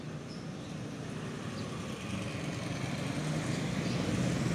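A motor vehicle on the street approaching, its engine and tyre noise growing steadily louder.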